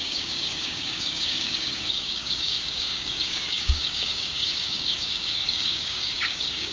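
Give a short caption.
Outdoor ambience: a steady high-pitched drone throughout.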